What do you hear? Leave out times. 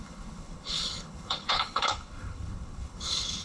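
Scattered metallic clicks and clinks, in small clusters, as a bare BMW N55 crankshaft is turned by hand in its main bearings in the block. The crank is being rotated under a dial indicator to check main journal runout.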